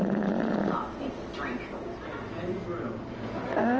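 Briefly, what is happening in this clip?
Boston terrier snoring in its sleep.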